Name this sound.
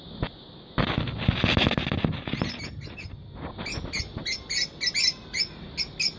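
lovebird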